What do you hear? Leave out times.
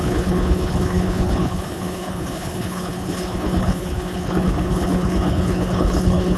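George White steam traction engine running under steam, belted to a Waterous sawmill.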